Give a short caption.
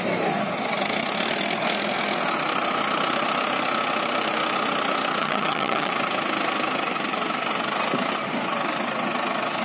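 Mahindra Arjun 555 DI tractor's four-cylinder diesel engine running under load as the tractor works through a muddy field.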